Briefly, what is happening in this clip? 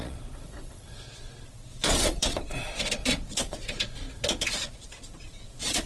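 Scattered clicks and light metallic clatter of battery-cable ring terminals and hardware being handled and fitted onto the studs of a battery disconnect switch.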